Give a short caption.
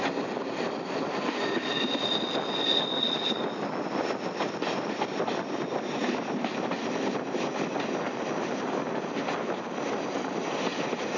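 Diesel-hauled passenger train running, heard from a carriage window.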